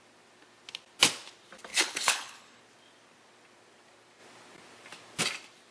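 Spring-loaded solder sucker (desoldering pump) firing and being cocked while removing solder from a fusible resistor's leads: a sharp snap about a second in, two more clicks about a second later, and another sharp snap near the end.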